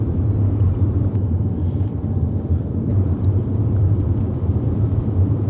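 Steady low rumble of a car driving, heard from inside the cabin, starting suddenly just after the start.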